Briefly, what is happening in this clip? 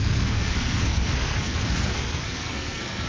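Heavy rain pouring down with a steady hiss.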